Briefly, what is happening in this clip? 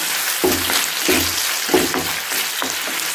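Capsicum, onion and cashews stir-frying on high heat in a thick sauce: a steady sizzle.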